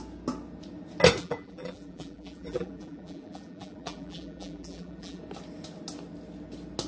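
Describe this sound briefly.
Spoon and metal spatula clinking and scraping against pots as food is stirred.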